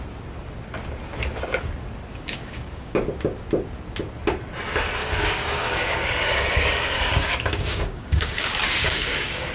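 A rotary cutter rolling along a clear acrylic ruler, slicing through tissue-like paper pattern on a cutting mat: a few light clicks and taps as the ruler is set, then a steady scraping cut through the middle. A louder rustle of the pattern paper follows near the end.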